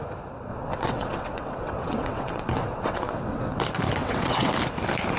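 Small clear plastic bag crinkling and rustling as hands work it open: a few faint clicks at first, then continuous crinkling from about three and a half seconds in.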